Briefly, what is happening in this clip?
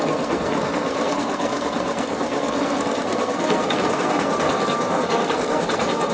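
Singer EM9305 embroidery machine stitching out a design: the needle runs in a fast, steady rhythm over the motor's whine.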